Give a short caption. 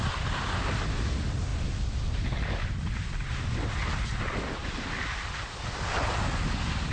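Wind buffeting the microphone of a camera carried by a skier moving downhill, a steady heavy rumble, with the hiss and scrape of skis sliding on snow swelling and fading through the turns.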